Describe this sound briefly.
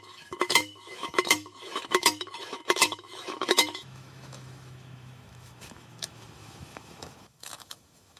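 Hand post driver pounding a steel fence T-post into the ground.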